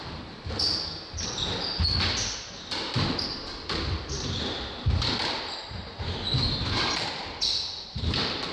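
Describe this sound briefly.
Squash rally: the ball is struck by rackets and smacks off the court walls in repeated sharp hits, echoing in the enclosed court, with short high squeaks from players' shoes on the wooden floor.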